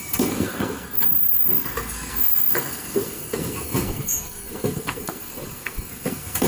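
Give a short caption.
Automatic N95 cup mask machine running through its cycle.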